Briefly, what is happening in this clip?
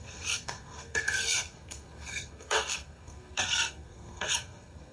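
Chewing and crunching of krupuk crackers and fried noodles, with sharp clicks of a spoon and fork on a plate.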